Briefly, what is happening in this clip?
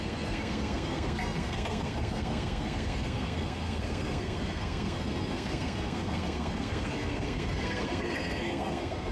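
Freight train of open-top coal cars rolling past: a steady rumble and clatter of steel wheels running over the rails.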